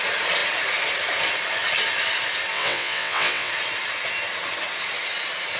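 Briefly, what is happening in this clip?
Pair of ED45 electric locomotives coupled together, passing by.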